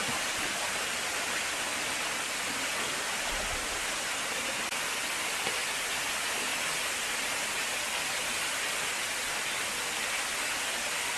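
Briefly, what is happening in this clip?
Steady, even rushing hiss of running water, without a break.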